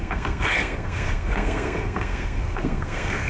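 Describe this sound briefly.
Steady low room hum with scattered light clicks and rustles, and a couple of short hissy rushes.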